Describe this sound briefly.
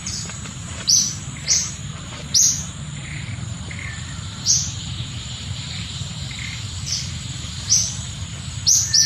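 A steady high-pitched insect drone.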